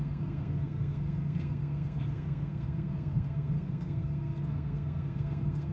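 Cabin noise of an Airbus A319 taxiing with its jet engines at idle: a steady hum with a few steady tones.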